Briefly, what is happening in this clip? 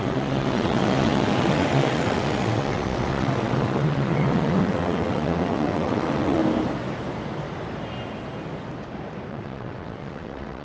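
City street traffic with a truck passing close by.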